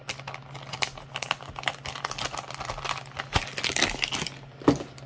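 Plastic zip-top bags of wax melts crinkling and rustling as they are handled, in irregular small crackles, over a faint steady hum.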